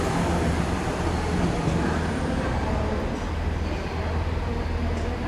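Class 170 Turbostar diesel multiple unit pulling away over the points, its underfloor diesel engines giving a steady low drone that slowly fades as it moves off.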